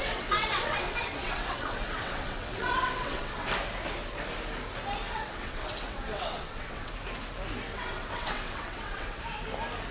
betrieb in der eingangshalle des dortmunder hbf am frühen abend
soundmap nrw: topographic field recordings & social ambiences
hbf, eingangshalle